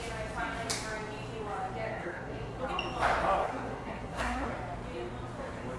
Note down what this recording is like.
Recorded in Cafe Doris with a Zoom H4n recorder.